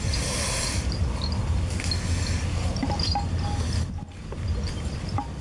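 Banana leaves rustling and crinkling as they are handled and torn, with scattered sharp clicks and a brief burst of rustling about half a second in, over a steady low rumble.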